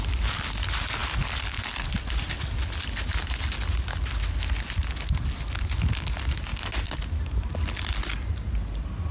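A monkey crinkling and tearing at a plastic snack packet: a dense run of crackling, two sharper, louder crackles about two-thirds of the way through, then quieter.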